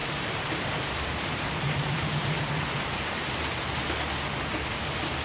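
Steady rain, an even hiss without a break.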